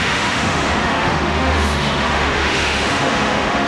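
Motor vehicles of the race convoy passing along the street: a loud, steady rush of noise with a low engine hum that swells about halfway through.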